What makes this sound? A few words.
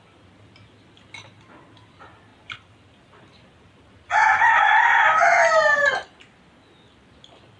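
rooster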